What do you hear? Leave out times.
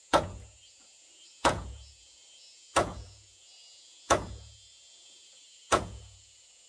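Hammer blows on a timber beam of a wooden house frame, knocking the beam down into its joint with a post.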